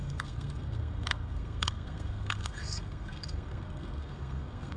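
A package being handled and opened, likely cut with a blade: scattered sharp clicks and crackles of packaging over a steady low rumble.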